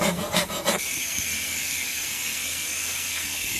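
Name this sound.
wood scraping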